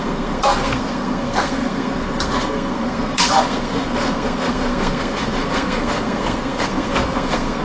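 A spatula scraping and knocking against a wok while stirring pork as it sautés, with about five sharp clacks over a steady sizzle. The meat has begun to stick to the pan.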